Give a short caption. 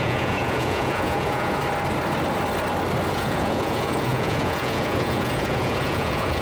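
John Deere 325G compact track loader on the move, its diesel engine running steadily under a dense, continuous clatter from the steel-and-rubber tracks and the front blade scraping snow and gravel.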